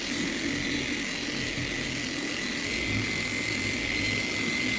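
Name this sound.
car polisher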